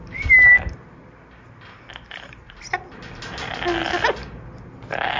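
Double yellow-headed amazon parrot vocalizing: a short, loud whistle about half a second in, then two harsh, raspy calls, one near the middle and one near the end.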